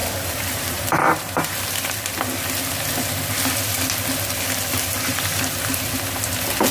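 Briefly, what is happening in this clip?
Corned beef and chopped onions sizzling in hot oil in a nonstick frying pan, stirred with a silicone spatula that scrapes and taps against the pan now and then.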